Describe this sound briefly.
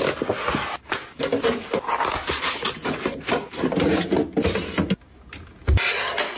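A run of close-miked sounds of plastic packaging and containers being handled: drink bottles and tubs set down on a counter, plastic rustling and crinkling, and clear plastic bins and lids clicking and knocking into place. Several abrupt changes from one short clip to the next.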